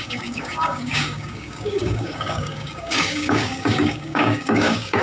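A ladle stirring thick masala gravy in a metal pan: soft wet strokes, coming quicker and louder in the second half.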